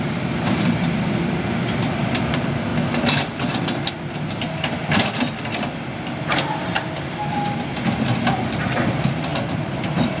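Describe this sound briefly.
Hydraulic excavators at work: diesel engines running steadily, with frequent knocks and clanks from the digging.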